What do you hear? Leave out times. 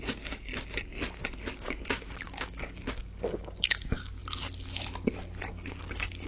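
Close-miked chewing and biting of a McDonald's sausage patty and hash brown: a steady run of many small sharp mouth clicks and smacks, with a few louder bites.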